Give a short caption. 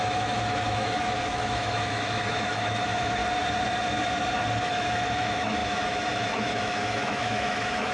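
Ffestiniog Railway narrow-gauge steam locomotive hissing steam steadily, with a held whistling tone in the hiss.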